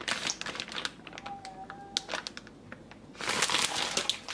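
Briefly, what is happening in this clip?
Paper-and-plastic food packaging crinkling and rustling as it is handled.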